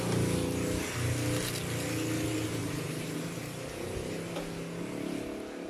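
A motor vehicle's engine running, a steady low drone that is the loudest sound, with light rustling of the paper burger wrapper as hands handle the buns.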